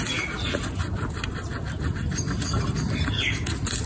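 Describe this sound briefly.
Guinea pig biting into and chewing a slice of fresh apple.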